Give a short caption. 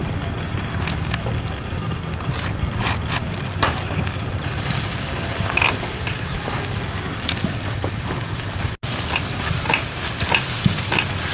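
Salt-crusted whole fish sizzling on a grill, a steady hiss with frequent sharp crackles and pops.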